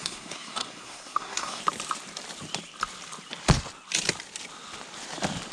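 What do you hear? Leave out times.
Footsteps crunching through dry leaf litter and twigs, with brush rustling, as an irregular run of sharp clicks and snaps.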